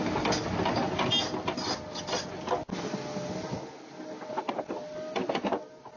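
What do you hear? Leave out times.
A backhoe loader's diesel engine running steadily, with bursts of metallic clanks and knocks from the machine working.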